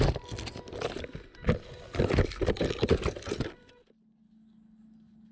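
Small robot rover tumbling and rolling down a steep slope of dry sticks and leaf litter: a rapid run of knocks, cracks and scrapes over the steady whine of its drive motors. It all stops suddenly about three and a half seconds in, leaving only a faint low hum.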